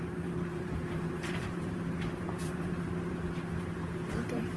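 Steady low hum in a small room, with a few faint clicks and rustles of small plastic parts and a plastic bag being handled.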